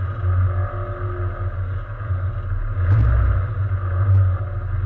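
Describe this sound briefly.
A race car's engine idling at a standstill, heard from inside the stripped cabin.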